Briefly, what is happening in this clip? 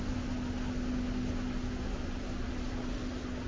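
A steady machine hum with one constant low tone over an even background hiss and rumble.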